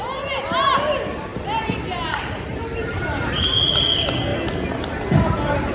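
Spectators' chatter and children's voices in a large, echoing gymnasium, with a short whistle blast a little past halfway and a few dull thuds.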